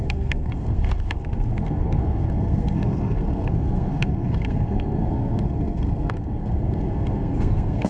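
Loud, steady cabin rumble of an Airbus A340-600 rolling out on the runway after touchdown, with frequent rattling clicks from the cabin fittings and a short hiss near the end.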